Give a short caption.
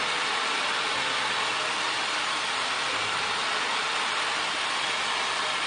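Electric drill in a drill-press stand running at speed, spinning a steel part in its chuck against a hand-held tool, a steady harsh grinding hiss used in place of a lathe.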